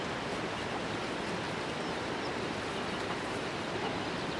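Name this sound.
outdoor ambience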